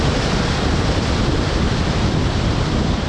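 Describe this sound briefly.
Steady rush of wind on the microphone and tyre noise from a car driving at road speed, with a few faint brief swishes along the way.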